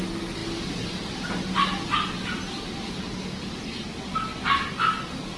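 A dog barking: two pairs of short barks about three seconds apart, over a steady low hum.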